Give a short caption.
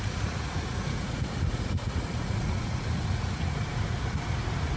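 A car door is opened.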